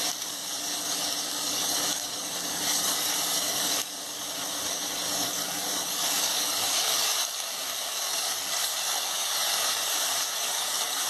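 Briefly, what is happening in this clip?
Marinated chicken pieces sizzling in hot oil in a nonstick frying pan: a steady, hissing sizzle, with a low steady hum underneath.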